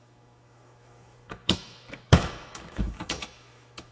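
Ambulance side compartment door being handled: a couple of latch clicks about one and a half seconds in, a loud heavy thunk a little past halfway, then a few more clicks and knocks.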